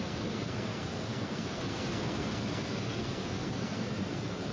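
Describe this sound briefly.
Steady rain falling on a pool's water and the surrounding leaves, an even hiss that swells a little now and then.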